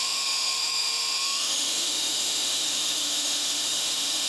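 DeWalt cordless drill boring a hole down through a wooden wall top plate. The motor whine spins up quickly, runs steady, and steps up slightly in pitch about one and a half seconds in.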